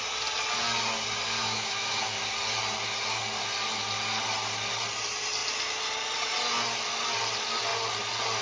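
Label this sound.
angle grinder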